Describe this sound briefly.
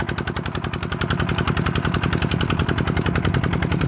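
Small single-cylinder Petter-type ('Peter') diesel engine starting.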